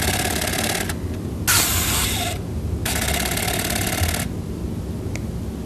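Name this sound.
bionic hand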